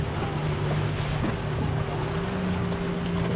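Motorboat engine running with a steady low drone, its pitch stepping up slightly a little over halfway through.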